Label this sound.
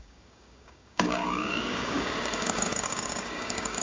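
hand mixer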